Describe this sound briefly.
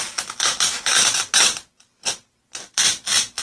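A cheap hand-held wheel glass cutter scoring a quarter-inch-thick mirror along a clamped straight edge.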